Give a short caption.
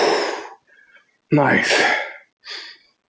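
A man breathing hard with effort mid-set of dumbbell lifts.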